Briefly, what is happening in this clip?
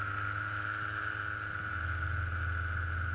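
Light aircraft engine and propeller running steadily in flight, with a low rumble beneath.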